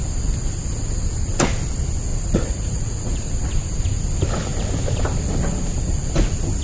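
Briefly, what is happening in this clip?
Steady high-pitched drone of insects, with a few scattered sharp knocks and some rustling.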